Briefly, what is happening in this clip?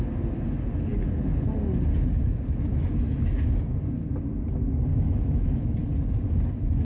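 Steady low rumble of a moving road vehicle's engine and tyres, heard from inside the vehicle as it drives along.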